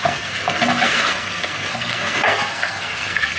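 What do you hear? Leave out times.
Chicken pieces sizzling as they fry in masala in a nonstick kadai, a steady hiss throughout.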